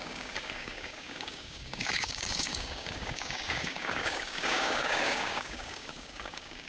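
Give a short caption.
Mountain bike descending a gravel trail: tyre noise on loose gravel with rattling of the bike and wind on the microphone.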